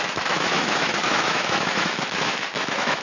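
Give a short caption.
Long strings of small firecrackers going off in a dense, continuous rapid-fire crackle of bangs.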